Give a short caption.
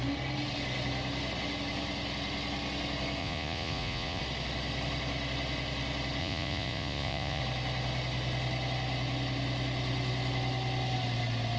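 Kenworth T800 dump truck's diesel engine running steadily while its hydraulic hoist raises the dump body.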